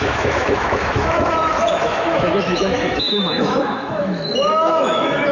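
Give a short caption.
Handball game on an indoor sports-hall court: the ball bouncing on the floor repeatedly, shoes squeaking in short chirps, and players calling out, all echoing in the large hall.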